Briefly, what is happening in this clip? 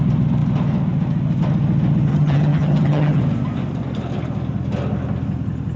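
Pickup truck engine running as it tows a trailer past, with clattering from the trailer.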